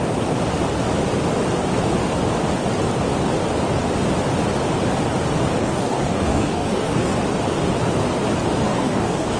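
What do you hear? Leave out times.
Flowing stream water rushing steadily, an even hiss with no breaks or change in level.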